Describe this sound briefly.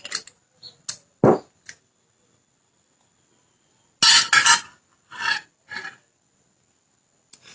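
Glass bottles being set down and picked up on a tablecloth and a metal spoon clinking against a glass baking dish: scattered knocks and clinks.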